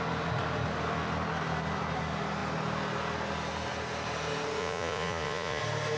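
A steady, low motor hum, with a thin, higher steady tone joining about four and a half seconds in.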